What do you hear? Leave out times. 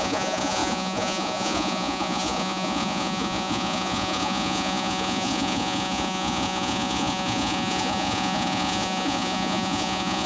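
Motorcycle engines revving hard with rapid backfire pops and crackles from the exhaust.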